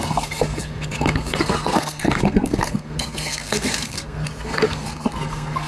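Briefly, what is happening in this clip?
Cardboard packaging of a TV box being handled and opened.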